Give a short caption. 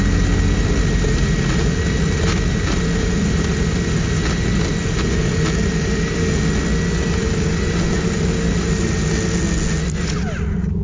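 Black & Decker GKC3630L20 36-volt cordless chainsaw running with a steady electric whine as its chain cuts into a log.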